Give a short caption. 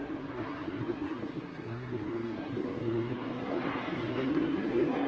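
Boeing 747-8's four General Electric GEnx jet engines during the landing rollout, a steady loud jet noise.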